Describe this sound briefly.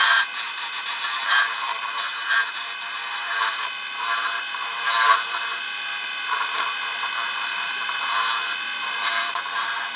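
Wood lathe running with a steady motor whine while a hand-held chisel cuts a spinning wooden spindle, giving an uneven scraping hiss of shavings.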